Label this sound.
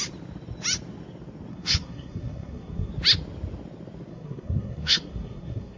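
woodswallow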